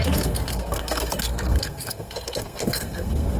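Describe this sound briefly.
Car keys jangling on their ring, with repeated clicks as the ignition key of a Ford Focus diesel is turned on and off several times. This is done to make the fuel pump build up diesel pressure after running low on fuel left the engine stuck below 2000 rpm.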